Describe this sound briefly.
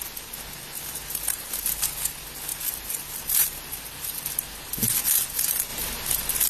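3x3 speedcube being turned rapidly by hand, its layers clicking and clacking.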